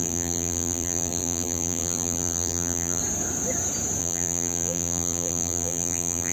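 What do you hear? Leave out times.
Forest ambience: a steady, high-pitched insect chorus drones throughout, with scattered short bird calls and chirps over it.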